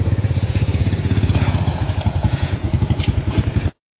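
A small engine running steadily with a fast, even pulse, cutting off suddenly near the end.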